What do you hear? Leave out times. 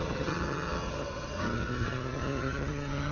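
Kawasaki Ninja SS 150's two-stroke single-cylinder engine pulling hard under acceleration, its KIPS power valve disabled; the engine note climbs steadily.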